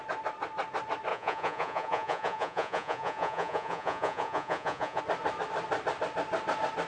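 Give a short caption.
Two Vale of Rheidol narrow-gauge 2-6-2T steam tank locomotives, Nos. 7 and 8, working a double-headed train: a rapid run of exhaust beats grows louder as they approach and pass.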